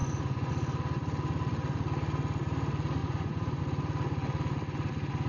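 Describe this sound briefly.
Motorcycle engine running steadily, with even, rapid exhaust pulses and no change in pace.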